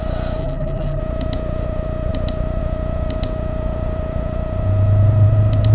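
Computer mouse clicking: four quick double clicks (press and release), the first three about a second apart and the last near the end. A steady faint hum runs underneath.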